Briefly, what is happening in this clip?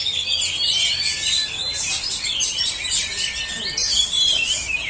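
Many caged Oriental magpie-robins (kacer) singing at once in competition: a dense, unbroken chorus of overlapping rapid chirps, whistles and trills.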